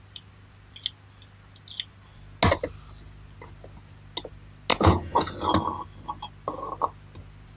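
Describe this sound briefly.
Scattered clicks, clinks and knocks of small metal parts and hand tools against the rusty metal case of a 1960s Mitsubishi hand-cranked pencil sharpener as it is taken apart, with a few louder knocks among the light clicks.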